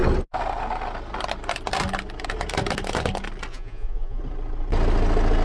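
Car tyre rolling over and crushing brittle objects: a dense run of sharp cracks and crunches through the middle, with a steady rumble of the rolling tyre at the start and again near the end.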